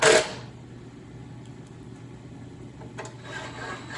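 Cordless driver running screws into a snowmobile engine's fan shroud: one short, loud burst right at the start, a quieter stretch, then the driver building up again near the end.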